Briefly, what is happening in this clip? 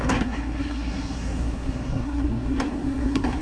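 Caterpillar backhoe loader's diesel engine running steadily while the backhoe arm digs, its pitch dipping and rising a little as the load changes, with several sharp clanks.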